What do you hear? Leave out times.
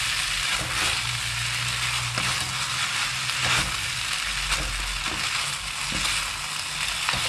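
Instant noodles stir-frying in a hot pan: a steady sizzle with the scrape and click of a utensil stirring them.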